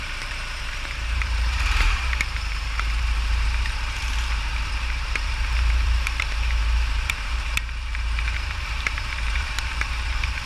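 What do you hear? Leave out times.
Go-kart engine idling steadily, heard from a camera mounted on the kart, under a heavy low rumble with scattered light ticks.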